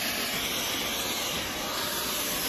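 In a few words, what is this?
hair dryer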